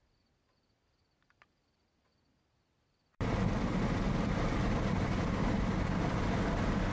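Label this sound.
car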